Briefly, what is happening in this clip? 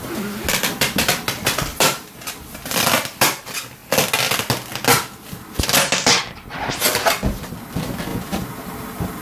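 Irregular clatter and knocks of small children playing with plastic toys on a hard tiled floor.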